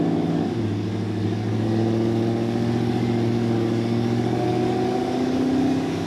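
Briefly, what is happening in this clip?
Boosted Dodge Ram 1500 pickup's engine running on a chassis dyno: it idles steadily.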